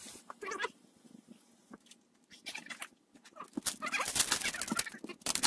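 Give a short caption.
A chef's knife cutting onions on a wooden cutting board: irregular sharp knocks of the blade meeting the board, with some rustling of onion skin.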